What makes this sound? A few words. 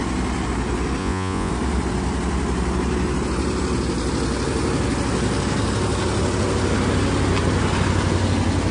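truck engine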